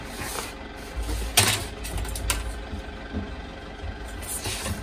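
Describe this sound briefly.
A steady mechanical hum runs throughout.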